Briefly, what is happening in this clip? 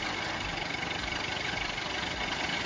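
Diesel tractor engine running steadily with a knocking clatter.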